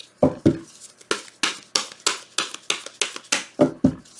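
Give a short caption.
Tarot cards being shuffled by hand.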